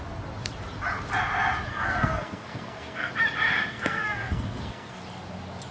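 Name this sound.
rooster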